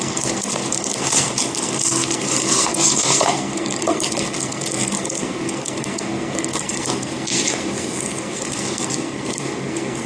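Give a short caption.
Hands unpacking a small diecast model bus: a cardboard box, a crinkly clear plastic bag and a folded paper leaflet being opened. The result is scattered rustles, crinkles and clicks.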